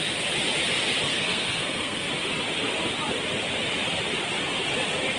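Waterfall crashing down a rock face into a pool, a steady rushing roar of falling water.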